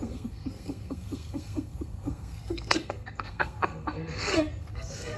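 A person laughing in a quick run of short, even bursts, followed by a few sharp light clicks about three seconds in.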